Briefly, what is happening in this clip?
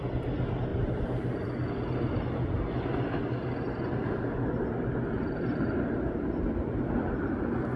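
A distant engine droning steadily under a wash of outdoor noise, slowly growing louder.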